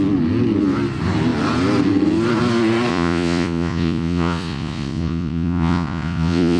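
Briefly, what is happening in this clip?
Yamaha motocross bikes ridden hard, their engines revving up and dropping off over and over with throttle and gear changes.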